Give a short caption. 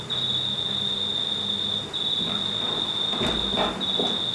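A cricket chirping in long, high trills broken by short gaps.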